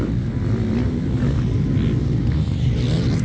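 Motocross dirt bike engines revving and running at race speed, a steady loud engine sound with the pitch wavering as the riders work the throttle.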